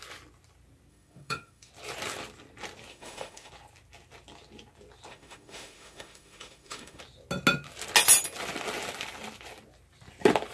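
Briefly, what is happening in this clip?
Plastic bag of brown sugar crinkling as it is handled, with intermittent clinks and knocks of a measuring spoon and containers against a mixing bowl.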